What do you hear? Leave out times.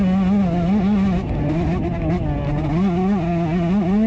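2003 Yamaha YZ125's single-cylinder two-stroke engine under way on a dirt track, revving up and down over and over as the rider works the throttle and gears.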